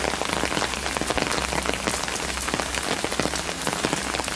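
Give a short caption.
Rain falling steadily on stone paving and steps: a dense, even hiss with close drops ticking.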